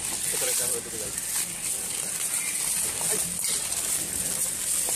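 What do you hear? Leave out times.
Thin plastic shopping bags rustling and crinkling as groceries are packed into them, over a steady low hum and store chatter.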